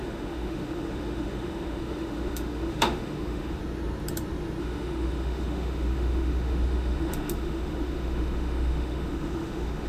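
Computer mouse clicks, about half a dozen and some in quick pairs, the loudest a little over two and a half seconds in, over a steady low hum of equipment fans.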